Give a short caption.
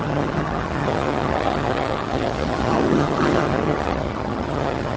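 Sea waves washing in, with wind buffeting the microphone.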